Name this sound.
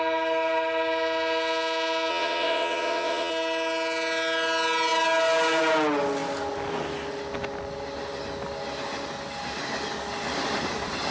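train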